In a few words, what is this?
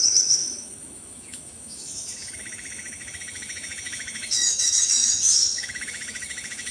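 bird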